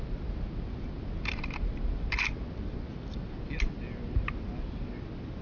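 A few sharp mechanical clicks and clacks from a scoped hunting rifle being handled, the loudest a little under two and a half seconds in.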